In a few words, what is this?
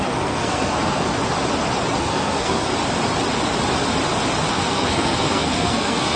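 stream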